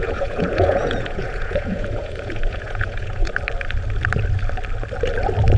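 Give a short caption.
Underwater sound picked up by a submerged camera: muffled water sloshing and gurgling with scattered faint clicks.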